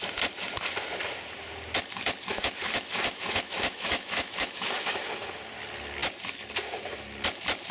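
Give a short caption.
AR-15-style semi-automatic rifle built on a Seekins receiver set, fired rapidly in strings of shots.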